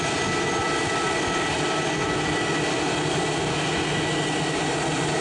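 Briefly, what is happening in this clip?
An easyJet Airbus A320's twin jet engines running at taxi power as the airliner taxis past: a steady engine noise with several high whistling tones.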